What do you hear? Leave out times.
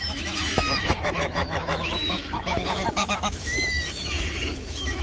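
A mixed flock of herring gulls and other gulls squealing and calling over one another, with geese honking, as they scramble together over food on the water. Wings beat and water splashes in the scrum.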